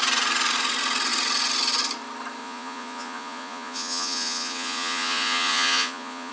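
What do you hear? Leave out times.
A hand thread chaser scraping threads into wood spinning on a lathe, in three passes with short pauses between, over the lathe's steady hum.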